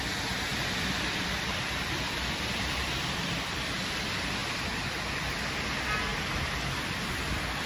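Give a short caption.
Orion VII hybrid transit bus driving up a slushy street toward the listener.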